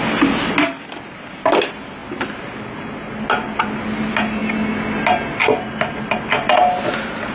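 Irregular sharp clicks and knocks of a plastic-cased dental amalgamator being handled and turned over on a bench, about a dozen in all.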